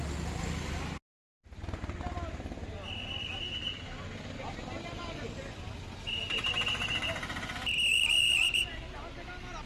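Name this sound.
vehicle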